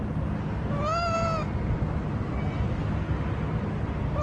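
Domestic tabby cat meowing: one drawn-out meow about a second in, and a second, louder meow starting near the end.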